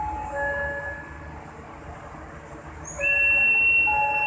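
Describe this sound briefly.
Passenger train standing at a station platform with a steady low rumble under it; shorter, quieter steady tones at changing pitches come first.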